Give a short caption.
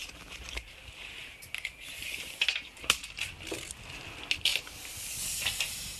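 Handling noise from a tape measure being pulled out and laid across a sawn slab: scattered sharp clicks and scraping rustle, with a low rumble underneath.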